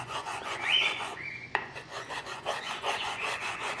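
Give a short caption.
A rough hand-held stone rubbed back and forth over a flat bar wet with water: a wet rasping scrape in repeated strokes, working ground black pepper off the bar into the water.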